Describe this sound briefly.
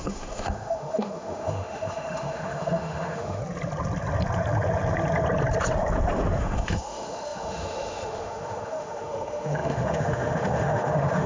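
Scuba regulator breathing underwater.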